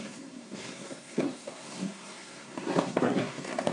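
Socked feet stepping and brushing on bare wooden floorboards during tango back crosses, a few soft, irregular scuffs with a slightly louder cluster about three seconds in.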